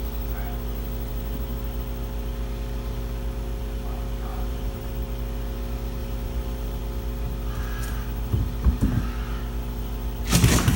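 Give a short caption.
Steady low electrical hum.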